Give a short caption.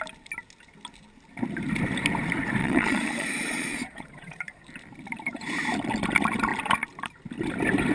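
Underwater breathing of a scuba diver.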